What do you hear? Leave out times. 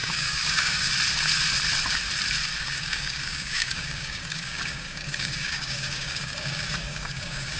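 Electric mountain bike being ridden over a rough trail: a steady crunching hiss of the tyres rolling over the surface.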